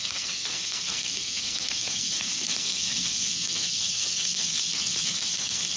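Handling of an inflatable belt-pack life vest: scattered light clicks and rustles of its plastic and fabric as the pouch is folded shut, over a steady high-pitched hiss.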